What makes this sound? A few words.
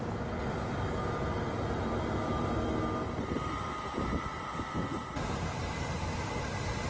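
combine harvester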